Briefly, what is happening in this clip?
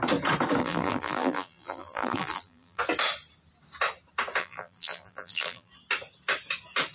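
Ratchet wrench clicking as a bolt on the radiator mounting of a Toyota Kijang is worked loose.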